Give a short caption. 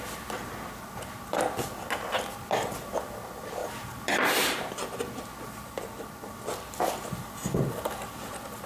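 Metal letter opener working the small soft metal retaining tabs on the back of a poster frame: scattered light clicks, taps and scrapes against the metal tabs and hardboard backing.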